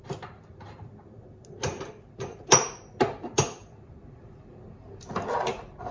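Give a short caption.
Spice containers and packets being handled and shifted about while searching for a spice: a series of irregular light knocks and clicks.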